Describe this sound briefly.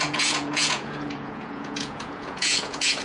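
Hand socket ratchet clicking as small bolts on a Honda VFR800's cylinder head are snugged down in opposite pairs before torquing.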